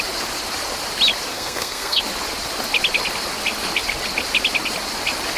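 Outdoor nature ambience: a steady hiss with a constant high insect drone under it. A bird gives a few short falling chirps, then a quick run of short chirps through the middle. It all fades out at the end.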